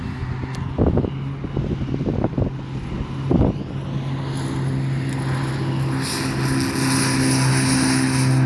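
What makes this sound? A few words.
airplane engine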